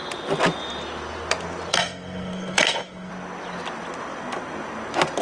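Two sharp knocks about a second apart near the middle, with a few lighter taps, from a thin plastic water jug being handled while a soldering iron is pushed through its wall to pierce drainage holes.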